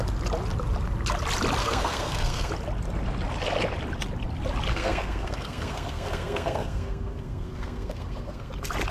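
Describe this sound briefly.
Shallow seawater sloshing and splashing around a hand reaching into it among rocks, in irregular bursts over steady wind noise on the microphone.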